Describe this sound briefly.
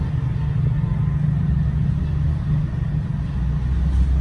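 Low, steady rumble.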